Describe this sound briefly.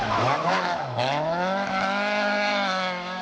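Ford Escort Mk2 rally car driven hard through a corner, its engine revving with tyre noise from the slide.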